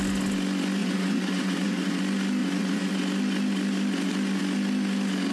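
BMW S1000RR's inline-four engine idling steadily.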